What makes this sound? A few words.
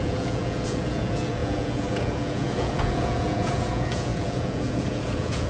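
machinery hum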